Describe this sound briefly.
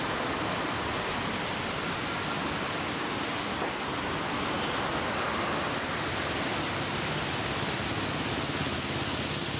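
Strong storm wind rushing through trees and blowing across the camera microphone: a dense, steady noise with a few brief lulls.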